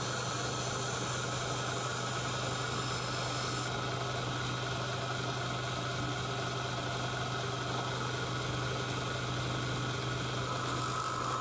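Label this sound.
bench grinder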